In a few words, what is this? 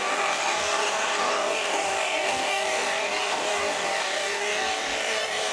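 motorcycle engine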